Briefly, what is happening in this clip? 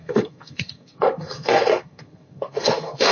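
Trading-card packaging being handled: short, irregular rustling and crinkling bursts.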